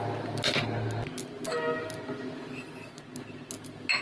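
Semolina poured into a steel mixing bowl, with a few sharp clicks of metal tapping the bowl: one about a second in and two close together near the end. A low hum stops suddenly about a second in.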